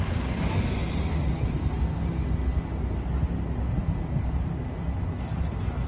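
Steady low rumble of heavy road traffic: the multi-axle heavy-haul rig carrying a long prestressed concrete bridge beam rolls through the intersection, with other vehicles passing close by.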